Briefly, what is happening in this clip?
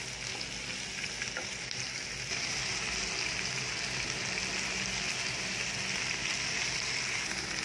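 Onion, garlic and bell peppers sizzling in hot oil in a nonstick pan while being stir-fried with a wooden spatula: a steady frying hiss that grows slightly louder as it goes, with a few knocks and scrapes of the spatula against the pan.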